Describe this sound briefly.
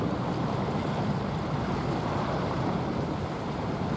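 Steady rushing of wind and sea with a low rumble as a small coastal container ship passes, wind buffeting the microphone.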